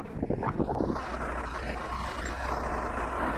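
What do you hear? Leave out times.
Wind buffeting the microphone of a camera moving along a city street, with road traffic.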